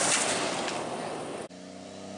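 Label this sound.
pickup truck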